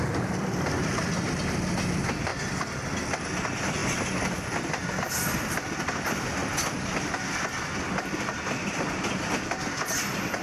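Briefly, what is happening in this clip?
Diesel locomotive pulling away under power.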